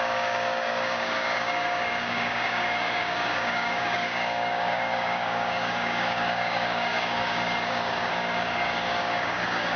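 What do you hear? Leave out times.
Backpack leaf blower engine running steadily at a high, constant speed, with the rush of air from its blower tube.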